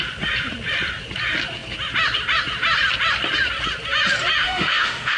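Birds giving a rapid series of harsh, cawing calls, a few a second, growing louder towards the end.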